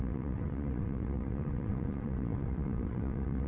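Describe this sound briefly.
Steady cabin noise inside an Airbus A320 during descent: the drone of its jet engines and the rush of air over the fuselage, even and unbroken, heard from a window seat over the wing, with a faint steady whine above the low roar.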